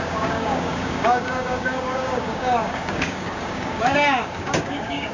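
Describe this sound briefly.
Busy street background: running vehicle engines and traffic mixed with people's voices, steady throughout.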